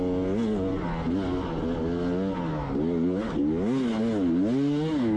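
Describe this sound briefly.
Enduro motorcycle engine revving up and down over and over.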